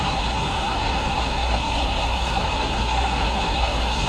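Portable propane heater burning with a steady hiss, under a faint low hum.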